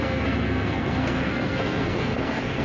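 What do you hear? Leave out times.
EMD SD45 locomotive's 20-cylinder diesel running as it passes and draws away.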